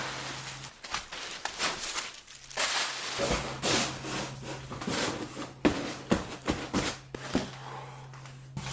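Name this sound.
handling noise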